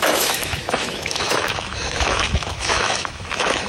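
Footsteps on a gravel path, an irregular walking rhythm of several steps a second.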